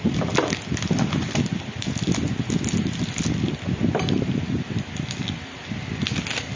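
Plastic wrapper crinkling and crackling in short bursts as a knife slits and peels it off a block of cheese, over a constant low rumble.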